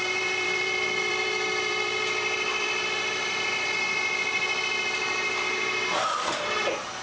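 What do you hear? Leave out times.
Makino S33 vertical machining center running its axis moves, with a steady machine whine of several tones.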